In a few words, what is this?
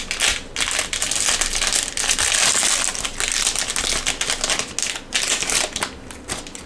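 card pack wrapper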